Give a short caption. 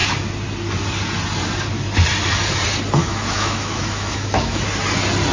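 Henry cylinder vacuum cleaner running steadily, its suction hiss surging louder several times as the nozzle is worked along a wooden floor, with a few short knocks.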